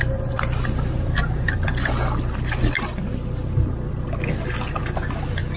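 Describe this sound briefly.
Hooked fish thrashing and splashing at the surface beside a trolling boat, with the boat's motor running steadily underneath.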